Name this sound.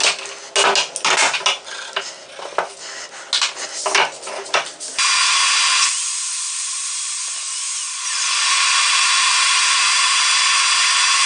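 power tool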